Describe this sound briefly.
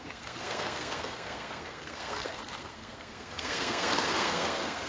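Ocean waves breaking and washing up the shore one after another.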